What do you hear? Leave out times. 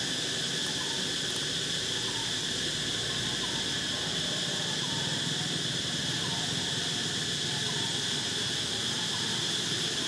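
Steady insect chorus, a continuous high-pitched drone that holds at one pitch without a break.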